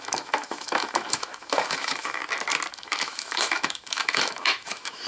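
Packaging crinkling and rustling in quick, irregular crackles with a few sharper snaps as the parts of a boxed figurine are unwrapped by hand.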